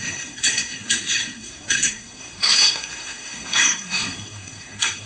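Light metallic clinks and taps of steel steering-linkage parts being handled and fitted on a welded steel frame, about half a dozen separate clinks, the sharpest about halfway through.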